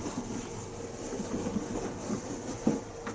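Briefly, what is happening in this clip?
Whiteboard eraser rubbing across a whiteboard.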